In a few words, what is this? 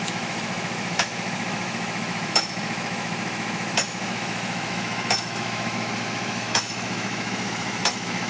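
hammer strikes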